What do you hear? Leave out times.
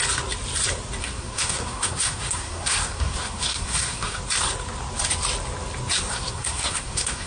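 Glittery, sequin-flecked slime being squished, stretched and folded by hand, giving faint, irregular crackling clicks and pops.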